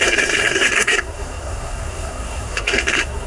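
Duck call blown in fast chattering runs, a long run of about a second and a half, then a short one near the end, to draw circling ducks in.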